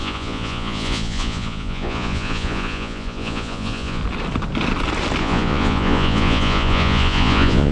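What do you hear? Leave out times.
Mountain bike riding fast down a dirt trail: knobby tyres rolling over leaf litter, wood chips and rock, with wind rushing over the action camera's microphone.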